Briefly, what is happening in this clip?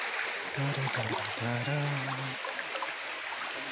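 Steady rush of flowing stream water.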